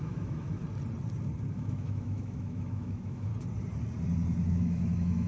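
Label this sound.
car engine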